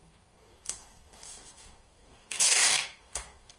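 Clear sticky tape (Sellotape) being pulled off its roll with a short rasp about two and a half seconds in, amid soft rubbing and light taps as hands press the tape down onto paper pattern sheets.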